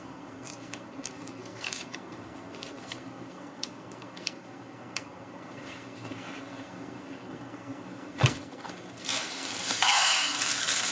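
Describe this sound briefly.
Groceries being unpacked onto a counter: plastic packaging rustling, items set down with knocks and clicks, and a glass jar handled.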